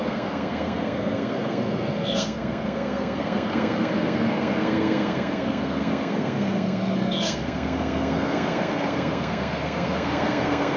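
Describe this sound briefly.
Diesel engine of a fully loaded Hino 500 dump truck labouring at low speed, its revs rising and falling.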